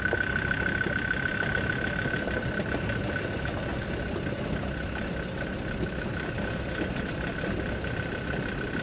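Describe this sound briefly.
Land Rover Discovery 2 Td5's 2.5-litre five-cylinder turbodiesel running as the vehicle drives along a rough stony track, with a steady high whine throughout.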